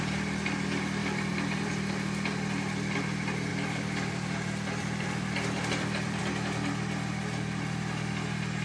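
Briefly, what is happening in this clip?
Iseki TS2810 tractor's diesel engine running steadily as the tractor works a wet paddy field on steel cage wheels.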